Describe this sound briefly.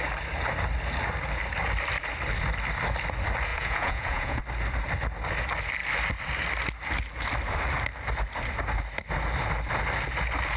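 Water rushing and wind buffeting a kayak-mounted camera as a surf kayak rides a breaking wave.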